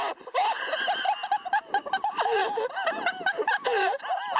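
A person laughing hard in a rapid run of short, high giggles and snickers.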